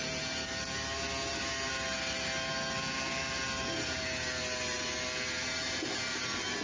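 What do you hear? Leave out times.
Electric power-tool motor running steadily.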